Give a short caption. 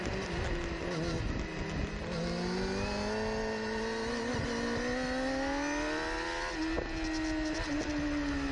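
Kawasaki ZX-10R's inline-four engine and exhaust, heard right beside the silencer.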